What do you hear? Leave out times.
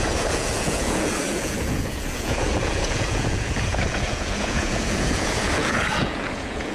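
Wind buffeting the microphone over the continuous rumble and rattle of a mountain bike riding a dirt trail.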